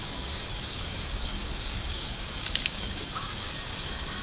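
Steady, high-pitched insect chorus, a continuous buzz with a faint low rumble beneath it and a couple of small clicks a little past halfway.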